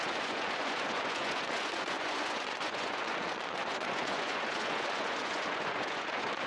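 Steady crackling hiss of wind and road noise on a chest-mounted camera while riding a scooter, with no clear engine note.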